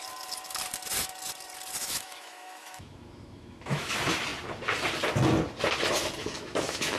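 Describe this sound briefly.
Large sheets of paper rustling and crinkling as they are pulled out of a cardboard box and unfolded.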